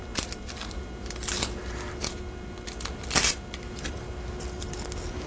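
Dry, papery onion skin being peeled off a sweet onion by hand: soft, scattered crackles and rustles, the loudest about three seconds in.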